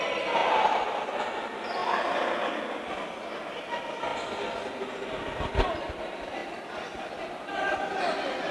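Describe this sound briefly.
Indistinct voices of players and people courtside echoing in a basketball gym during a stoppage in play.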